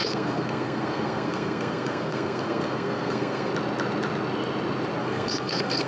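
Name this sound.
spatula stirring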